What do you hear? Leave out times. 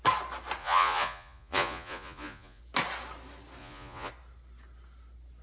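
Wallpaper smoothing tools rubbed in short strokes over grasscloth wallpaper to press it onto the wall.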